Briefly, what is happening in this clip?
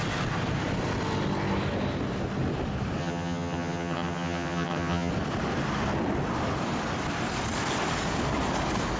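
Heavy diesel container trucks driving by on a road: a steady engine drone with tyre and traffic noise.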